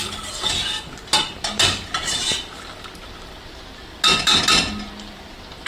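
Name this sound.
cooking pot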